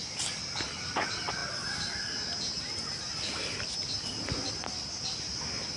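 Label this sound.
cast net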